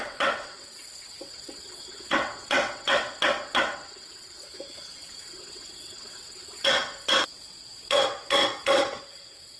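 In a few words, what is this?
hammer and chisel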